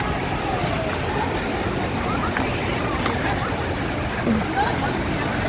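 Steady wash of small surf on a sandy beach, with wind on the microphone and faint voices of people in the water in the background.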